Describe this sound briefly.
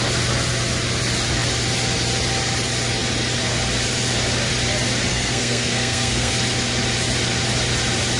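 Blueberry sorting and packing line running.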